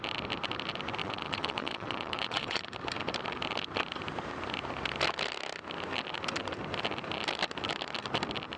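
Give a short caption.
Wind noise on a bike-mounted camera's microphone while cycling in a bike lane, mixed with the steady noise of tyres and nearby car traffic. Frequent sharp clicks and rattles run through it.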